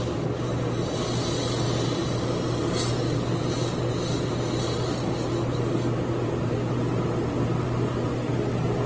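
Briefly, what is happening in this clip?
Wood lathe running with a steady motor hum while a hand-held turning tool scrapes and cuts a spinning bocote duck-call barrel, cutting a small lanyard groove.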